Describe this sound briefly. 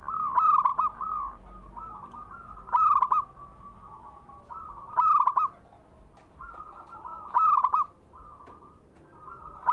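Zebra dove (perkutut) singing.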